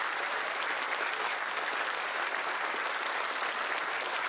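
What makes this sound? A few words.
applause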